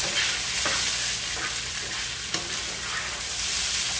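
Onions and ginger-garlic paste sizzling in oil in a nonstick frying pan while a spatula stirs them, with a few scraping strokes against the pan over the steady sizzle.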